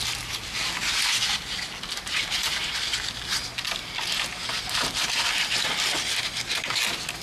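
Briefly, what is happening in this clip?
Nylon suitcase lining and webbing strap rustling and crinkling as a strap is threaded through the lining and tugged into place, in irregular short scrapes.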